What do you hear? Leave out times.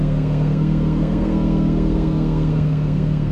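Kawasaki KRX 1000 side-by-side's parallel-twin engine driving under throttle, its pitch shifting with the throttle.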